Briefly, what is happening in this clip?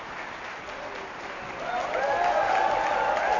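Concert-hall audience applauding steadily after an orchestral performance.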